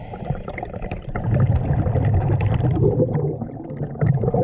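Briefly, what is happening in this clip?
Scuba diver breathing through a regulator underwater: a short hiss on each inhale.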